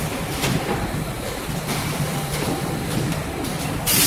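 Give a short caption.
Napkin tissue packing and sealing machine running.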